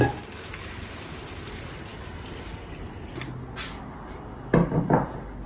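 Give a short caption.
Low steady sizzle from a pan of curry cooling off the heat, with light knocks of kitchen utensils against the frying pan.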